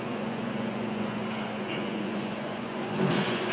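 Busy gym room noise: a steady hum under a general clatter, with a brief louder clank or scrape about three seconds in.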